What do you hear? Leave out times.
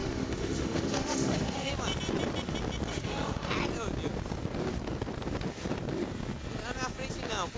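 Motorcycle engine running at steady road speed with wind rushing on the microphone.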